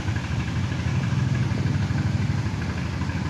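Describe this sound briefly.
Steady, even hum of an engine running, low-pitched and unchanging.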